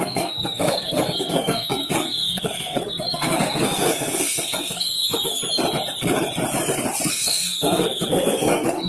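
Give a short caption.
Street fireworks going off: high whistles, each falling in pitch and coming one after another, over dense crackling and popping bangs.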